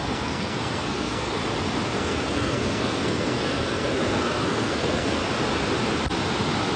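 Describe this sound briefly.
Whitewater river rapids rushing steadily over rocks.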